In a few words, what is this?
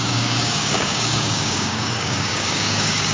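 vehicle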